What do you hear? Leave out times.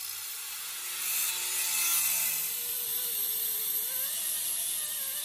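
Hand grinder grinding welded studs off a car's sheet-steel engine bay, the wheel whining and hissing against the metal.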